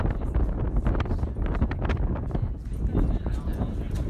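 Strong wind buffeting a phone's microphone: a loud, gusty rumble that swamps everything else.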